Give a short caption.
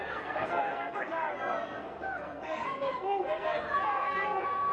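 Crowd of spectators in a large hall, many voices talking and calling out at once during an amateur boxing bout.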